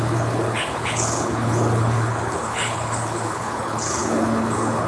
This is the sound in a clearing in the Glen of the Downs, of different birds, aeroplanes and the traffic on the N11. There was a road protest in this nature reserve at which I briefly lived in the Autumn/Winter of 1997 and we had a reunion this year to mark 20 years since the first protest tent went up. I also returned to the Glen one Autumn in the early 00s to re-record my vivid memories of having lived there, all of which were writ in sound. You can hear how loud the road is. Recorded with sound professional binaural microphones and an R-05.